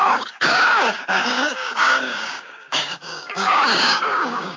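A person's wordless vocal sounds: several loud cries and breathy outbursts in quick succession, with no clear words.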